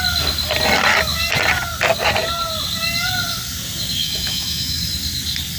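Repeated short rising-then-falling animal calls over a steady, high pulsing insect trill, with a few sharp clicks and a rustle about a half to one and a half seconds in.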